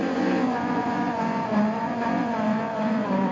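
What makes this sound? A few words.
car engine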